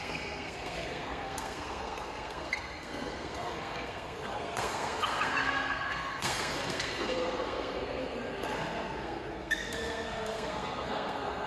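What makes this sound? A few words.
badminton racket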